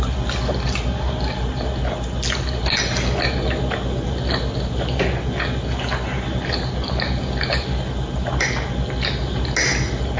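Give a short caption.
Close-up chewing of a mouthful of creamy pasta, with many small wet mouth clicks and smacks at an irregular pace, over a steady low hum.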